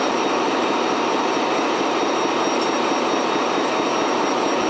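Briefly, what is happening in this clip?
Steady, loud machinery drone of a cargo ship's engine room, an even roar with a faint high whine laid over it.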